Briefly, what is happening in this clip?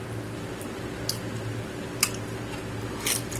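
Close-miked chewing of tortilla-chip nachos.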